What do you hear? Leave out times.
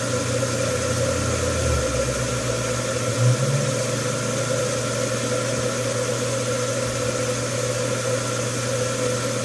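Steady low mechanical hum, constant and even.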